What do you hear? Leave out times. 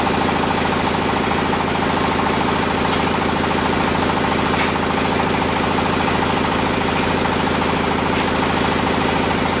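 Diesel engine running steadily, driving the hydraulic pump of a concrete hollow block machine.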